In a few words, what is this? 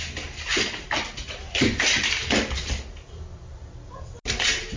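kitten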